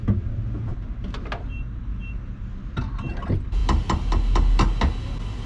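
Gas station fuel pump beeping briefly three times, then a quick run of clicks and clunks as the fuel nozzle is handled.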